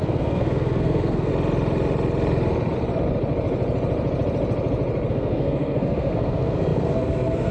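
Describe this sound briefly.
Yamaha Xmax scooter's single-cylinder engine running steadily at low speed as the scooter pulls away and rolls slowly along, with only small swells in engine note.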